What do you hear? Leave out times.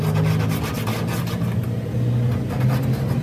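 Light metal clicks and taps as a tool works a rusted steel door sill, over a steady low engine-like rumble.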